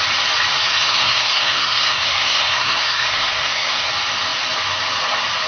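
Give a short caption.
Yoghurt-marinated chicken pieces sizzling in hot oil in a kadai as they are added for shallow frying.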